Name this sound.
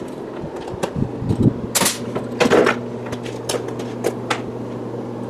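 rivet gun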